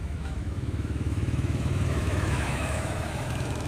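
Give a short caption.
A small engine running nearby.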